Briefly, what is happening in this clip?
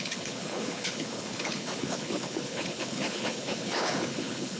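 A cat lapping water from a fish bowl: faint, irregular small wet clicks.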